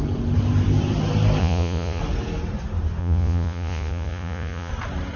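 An engine running, its pitch rising and falling.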